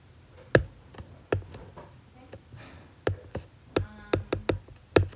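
Plastic stylus tip tapping and clicking on an iPad's glass screen during handwriting: irregular sharp ticks, coming more often in the second half.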